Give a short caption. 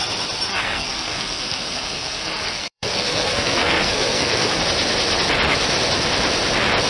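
Ultrasonic cleaning tank running, with cavitation in the water giving a steady hiss.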